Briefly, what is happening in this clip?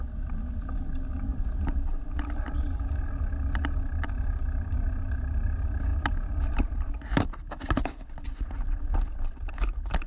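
Wind noise on a moving action camera's microphone, with frequent clicks and knocks from the ride over rough city pavement and passing traffic.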